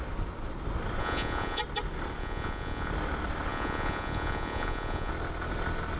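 Ride noise from a motorcycle on a road: a steady low rumble of engine and road noise, with two short horn toots about two seconds in.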